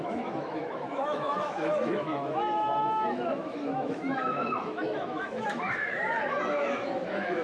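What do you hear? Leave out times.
Sideline crowd at a rugby game chattering and calling out, many voices overlapping.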